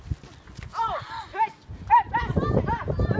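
Children yelling and squealing in short, high-pitched shouts as they play, with a low rumbling underneath from about two seconds in.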